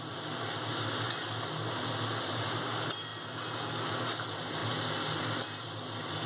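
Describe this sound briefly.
Vegetables sizzling as they fry in a metal kadai, with a metal spatula scraping and clinking against the pan now and then as they are stirred.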